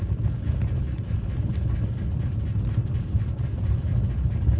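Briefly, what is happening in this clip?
Wood fire burning in a fireplace, crackling and popping irregularly over a steady low rumble.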